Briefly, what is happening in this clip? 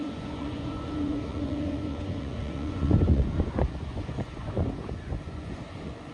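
Jet airliner engines running with a steady hum over a low rumble and a thin high whine.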